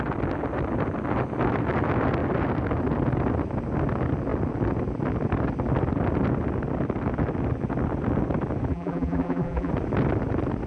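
Ocean surf breaking and washing up over a sandy beach, mixed with a heavy low rumble of wind buffeting the microphone.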